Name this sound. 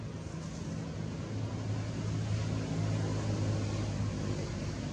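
vehicle engine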